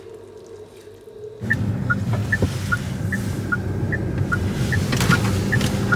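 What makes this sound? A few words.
car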